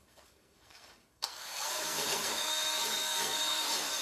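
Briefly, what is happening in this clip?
Cordless drill spinning a wire brush against rusty painted metal, scrubbing off surface rust.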